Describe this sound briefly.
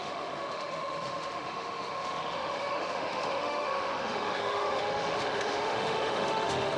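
Model Class 66 diesel sound from an ESU LokSound decoder through a small speaker in an OO-gauge locomotive: the diesel engine running.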